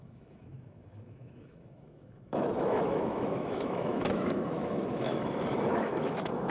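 Skateboard wheels rolling on smooth concrete, starting suddenly a few seconds in. A sharp clack of the board landing a flip trick follows about two seconds later, and the rolling carries on.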